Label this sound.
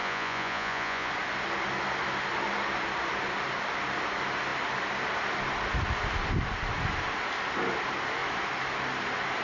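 room noise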